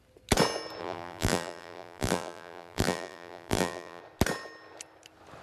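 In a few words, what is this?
revolver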